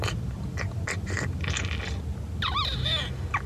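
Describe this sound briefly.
Small mouth clicks and lip smacks, a handful of short sharp ticks, over a low steady rumble in a car cabin.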